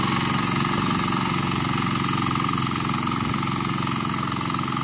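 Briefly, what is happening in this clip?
A hand tractor's (turtle tiller's) 12 hp diesel engine runs steadily under load while tilling deep paddy mud.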